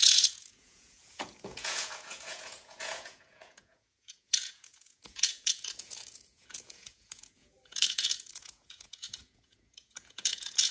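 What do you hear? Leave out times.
Small toy pieces clattering as they are dropped into wooden toy train wagons, in several separate short bursts of rattling.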